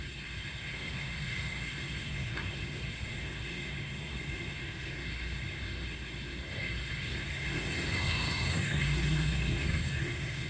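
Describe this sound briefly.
Electric motors and rotor blades of an HX708 toy RC helicopter whirring steadily.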